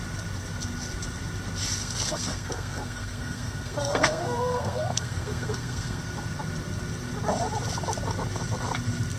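Chickens clucking softly while they forage, with one louder call about three and a half seconds in, over a steady low hum.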